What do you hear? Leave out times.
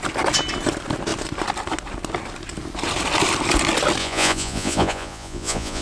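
Dry sticks and crumpled paper being handled and laid in a steel fire barrel, with sharp knocks and rustling. Later the paper and pine-needle kindling catches and crackles as it burns.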